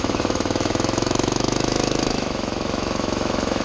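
Predator 212cc 6.5 hp single-cylinder four-stroke engine on a motorized bicycle, running under way with a rapid, even firing beat. It gets louder about a second in, then eases off about two and a half seconds in.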